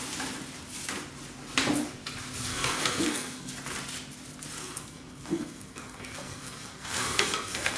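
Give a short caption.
Fiber rush, a twisted paper cord, rustling in irregular bursts as a loose coil of it is passed around a chair seat's rails and pulled through the weave. A faint steady hum runs underneath.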